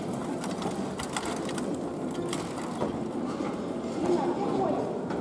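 Indistinct voices in a large, echoing indoor hall, with a horse-drawn driving carriage passing across the sand arena floor, its hooves and wheels giving faint irregular knocks.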